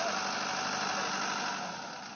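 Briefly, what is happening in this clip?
ACE tractor's diesel engine running steadily while hitched to two disc harrows.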